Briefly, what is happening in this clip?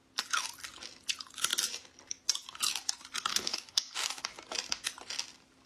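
Close-miked eating of shrimp: continuous crunching and chewing as the shells and meat are bitten, a dense run of quick crackles with only brief pauses. A faint steady hum runs underneath.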